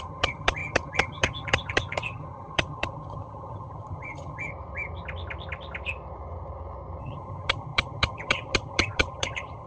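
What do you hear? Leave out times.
Birds chirping in short bouts.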